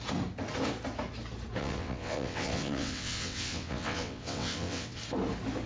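Cardboard blender box being opened by hand: flaps lifted and the packaging pulled about, with irregular rustling and scraping and a few knocks, the sharpest about five seconds in.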